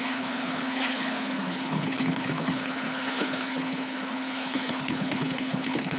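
Computer keyboard being typed on: scattered key clicks in short runs over a steady low hum.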